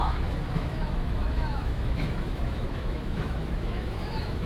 Walking in the market, Traffic sound